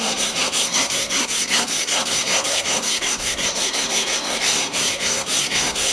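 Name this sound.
chisel sharpening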